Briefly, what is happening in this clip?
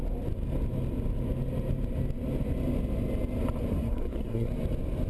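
Car engine running hard with road and wind noise, heard from inside the cabin while lapping a race track at speed.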